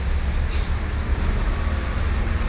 Yugang Rd., Su’ao Township - Selling fish sounds
At intersection, Selling fish sound, rainy day, Zoom H4n+ Soundman OKM II
Yilan County, Taiwan